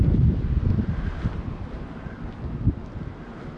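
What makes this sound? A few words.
wind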